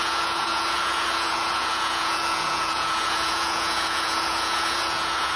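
Electric drill spinning a polycarbide abrasive stripping wheel against the steel top of a Blackstone griddle, grinding off rust and old seasoning down to bare metal. It makes a steady whine over the hiss of the abrasive on the metal.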